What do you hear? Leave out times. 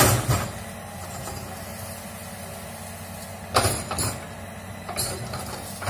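Komatsu hydraulic excavator's diesel engine running steadily while it digs.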